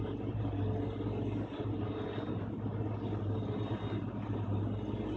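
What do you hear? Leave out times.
Plasser 09-16 DYNA-CAT track tamping machine running, its power unit giving a steady mechanical drone with a constant low hum.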